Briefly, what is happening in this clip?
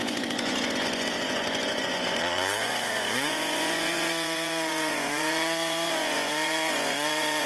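Chainsaw running fast while making the felling cut behind the notch in a trunk.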